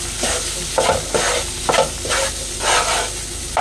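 Spatula scraping and pushing roasted gram flour around a nonstick kadai in a few separate strokes, with one sharp tap of the spatula on the pan near the end. Under it a faint sizzle as the sprinkled water cooks off the besan.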